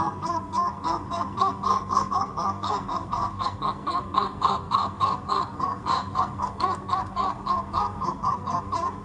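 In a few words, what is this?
gull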